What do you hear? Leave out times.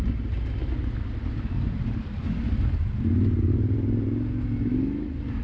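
Yamaha Ténéré 700's parallel-twin engine running under way, its note swelling and easing as the throttle opens and closes.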